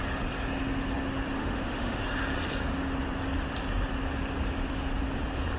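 Steady city street ambience: a low rumble with a constant low hum over it, the hum dropping away near the end.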